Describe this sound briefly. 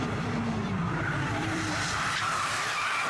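Turbocharged four-cylinder rally cars at full attack, engines revving hard with the pitch falling and climbing again through gear changes and braking, with tyre squeal.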